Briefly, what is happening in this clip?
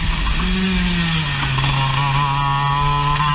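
Racing kart engine heard from on board, its revs climbing along the straights and dropping off into the corners.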